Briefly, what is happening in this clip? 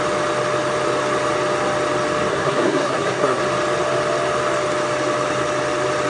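Steady background hum with a constant tone and an even hiss, unchanging throughout, with no distinct knocks or scrapes standing out.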